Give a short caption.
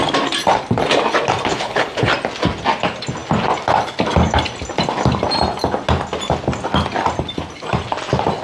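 Hooves of a team of draft horses clopping in slow, irregular steps as the team is backed up.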